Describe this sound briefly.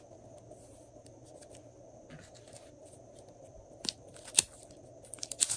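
Slime being squeezed and worked by hand in plastic piping bags.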